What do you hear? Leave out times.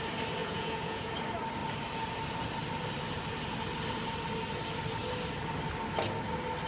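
Square-charcoal briquette extruder and conveyor running: a steady mechanical noise with a constant whine on two pitches.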